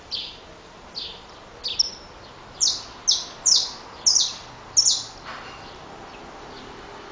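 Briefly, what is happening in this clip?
Small birds chirping: short, high, slightly falling notes, some single and some in quick runs of four or five, over a steady faint hiss.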